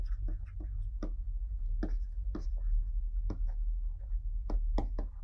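Pen tapping and scratching on a tablet writing surface while handwriting: a scattering of light, irregular ticks over a steady low hum.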